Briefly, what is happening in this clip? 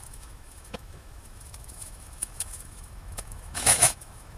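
Sparse faint ticks and twig crackles.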